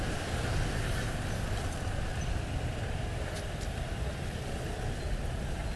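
Steady low rumble of wind and road noise on a moving motorbike's microphone, mixed with the engines of the scooters and traffic around it. The rumble eases a little toward the end as the bike slows into a traffic jam.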